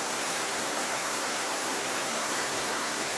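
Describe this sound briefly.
Steady rushing of a river flowing over its bed, an even hiss that does not change.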